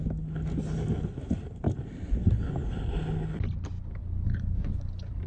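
Knocks and clicks of a bass boat's carpeted livewell lid being unlatched and lifted open, with handling bumps on the deck, over a low steady hum that grows louder about two-thirds of the way in.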